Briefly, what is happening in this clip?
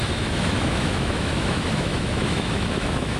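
Steady wind rush buffeting the microphone, mixed with the road and tyre noise of a vehicle driving along a highway.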